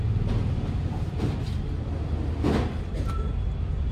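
Large knife slicing through a big fish's flesh on a cutting board: a few short cuts, the loudest about two and a half seconds in, over a steady low rumble.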